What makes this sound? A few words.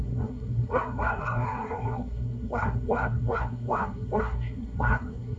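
dog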